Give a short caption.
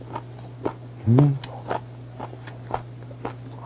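Close-miked chewing of the gristly larynx end (ulddae) of a boiled hanwoo beef tongue.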